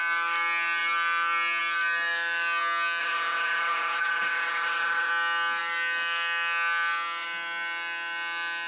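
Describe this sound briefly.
Electric hair clipper running with a steady hum while trimming very short hair.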